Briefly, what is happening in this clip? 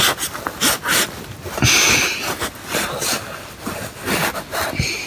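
Close handling noise from cleaning around a tractor gearbox hole by hand: irregular rustling, scraping and clicks.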